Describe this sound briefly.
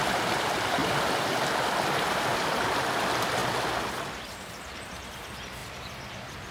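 Rocky mountain creek rushing and splashing, a steady loud hiss of water.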